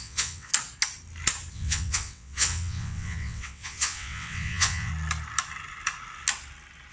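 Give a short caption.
Two Beyblade Burst spinning tops, Hazard Kerbeus and Hound Dog, whirring as they spin on a plastic stadium floor.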